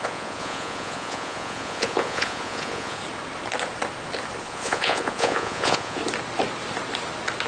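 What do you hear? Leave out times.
Irregular light clicks and taps of a baby's fingers patting and picking at a plastic high-chair tray, in scattered clusters.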